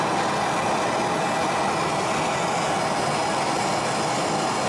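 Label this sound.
gas torch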